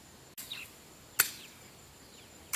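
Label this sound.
tool strikes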